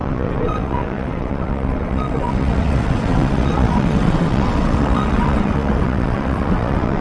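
Steady city street traffic noise as cars drive past a crossing, with a low engine hum that grows stronger in the middle.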